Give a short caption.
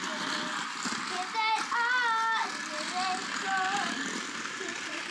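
A young child's high-pitched voice, wavering calls and babble without clear words, over a steady whir from a battery-powered light-up toy car running along its track.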